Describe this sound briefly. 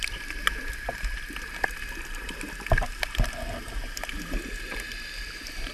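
Underwater ambience picked up by a submerged camera on a coral reef: a steady low rumble with a thin, steady high whine and scattered sharp clicks and crackles throughout.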